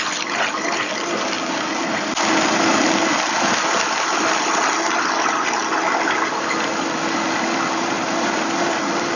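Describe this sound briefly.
High-powered countertop blender running steadily, pureeing a citrus smoothie with lemon skin and seeds in it.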